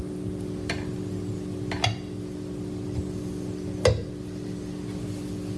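Light clicks and knocks over a steady low hum and faint hiss, the loudest clack about four seconds in, as a 1/3-scale model toilet's seat and lid are lowered.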